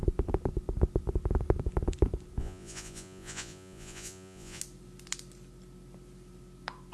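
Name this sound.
tapping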